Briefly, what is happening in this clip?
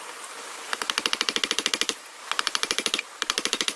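Hammer driving a wood chisel into a timber to cut a mortise. First come single blows.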